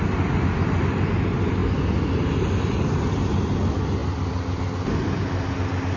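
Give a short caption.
Engine-driven inflator fan running steadily, blowing cold air into a hot air balloon envelope lying on the ground during cold inflation.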